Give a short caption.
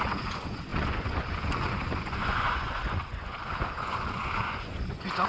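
Wind buffeting the microphone of a camera carried on a fast downhill mountain-bike run, over a heavy, uneven rumble from the bike on the trail.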